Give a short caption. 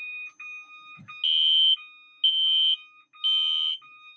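Fire alarm going off, a System Sensor 2400 smoke detector set into alarm through its test hole: a steady high-pitched tone broken by brief gaps.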